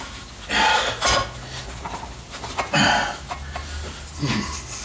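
Metal outboard lower-unit parts being handled and fitted by hand around the drive shaft, with one sharp metallic click about a second in and a few brief scrapes and knocks after it.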